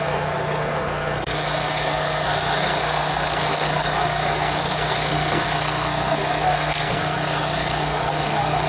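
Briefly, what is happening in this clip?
A steady engine hum, like a vehicle idling.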